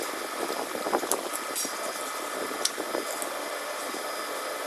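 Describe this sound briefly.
A Rottweiler chewing and crunching raw turkey necks, cracking the bones: irregular sharp cracks and wet chewing noises.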